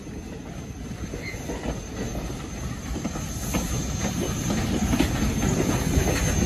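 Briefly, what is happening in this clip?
Southern Railway 401 steam locomotive shoving its passenger coaches slowly past, with wheels clicking over the rail joints over a rumble that grows louder as the locomotive draws near.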